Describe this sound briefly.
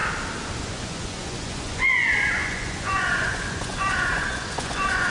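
Birds calling with separate, falling calls.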